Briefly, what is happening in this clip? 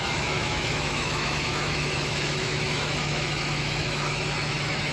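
Bottle capping and conveyor line machinery running: a steady low machine hum under an even mechanical whir.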